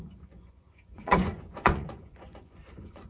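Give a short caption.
Scattered knocks and clicks of metal parts being handled on a chainsaw engine clamped in a bench vise.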